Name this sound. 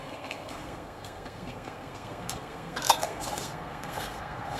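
spoon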